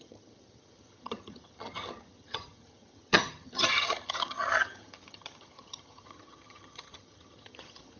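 Stainless-steel potato ricer clicking and knocking as boiled potatoes are loaded and pressed through it into a glass bowl. A few light clicks, one sharp knock about three seconds in, then about a second of clatter, then only faint occasional ticks.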